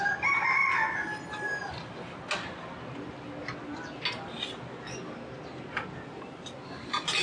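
A rooster crows once, one drawn-out call lasting about a second and a half, followed by a few scattered sharp clicks and knocks.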